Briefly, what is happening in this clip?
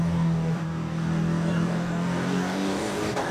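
The 1300 hp BMW Motorsport P63 twin-turbo V8 of the Bergsteiger E36 M3 hill-climb car at race pace, heard from a roof-mounted camera. Its pitch climbs and drops again and again with throttle and gear changes.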